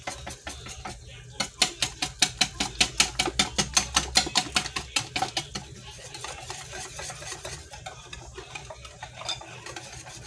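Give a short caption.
A utensil stirring thick chocolate semolina batter in a glass bowl, scraping and knocking against the sides.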